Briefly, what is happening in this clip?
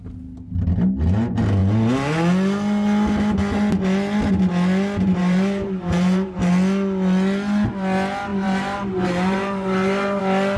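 Toyota Tercel's four-cylinder engine idling.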